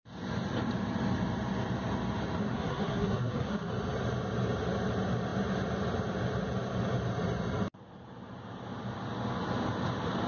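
Steady rumble of a car's engine and tyres heard from inside the cabin while driving, which cuts off about eight seconds in; after that, a fainter hiss that slowly grows louder.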